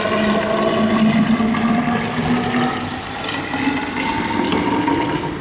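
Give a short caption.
Soil-water suspension being poured from a stainless-steel dispersion cup into a tall glass sedimentation cylinder.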